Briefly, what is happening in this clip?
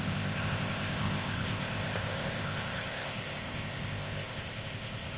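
Fire engine running steadily with a low hum, under a constant hiss.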